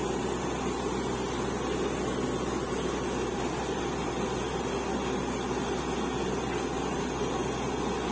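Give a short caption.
Truck-mounted borewell drilling rig with its air compressor running steadily: a loud, even diesel drone with no change in pitch or level.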